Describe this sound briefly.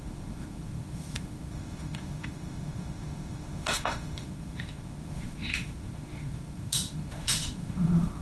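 Dissection instruments clicking: several sharp clicks, the first three in close pairs.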